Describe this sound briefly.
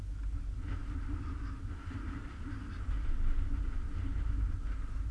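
Chairlift in motion heard from the chair.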